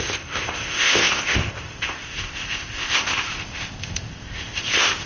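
Bubble wrap crinkling and rustling in irregular bursts as it is pulled off a metal plate.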